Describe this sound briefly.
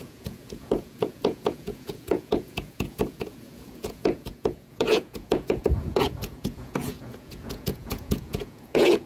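Knife chopping red onion on a cutting board: irregular, rapid sharp taps of the blade, with some scraping as the chopped pieces are pushed together and scooped up.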